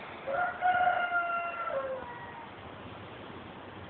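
A rooster crowing once, about half a second in: one long call of about a second and a half that drops in pitch at the end, over faint background hiss.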